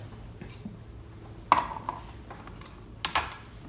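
Two brief knocks and rattles of hard plastic Nerf blaster parts being handled in a cardboard box, one a little under two seconds in and another just past three seconds, with quiet room tone between.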